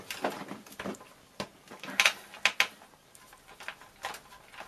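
A small screwdriver working Phillips screws out of a PlayStation 4's metal heatsink bracket and shield: irregular light clicks and taps of metal on metal.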